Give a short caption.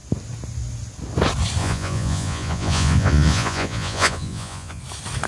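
Footsteps on grass and irregular knocks from a hand-held phone being moved.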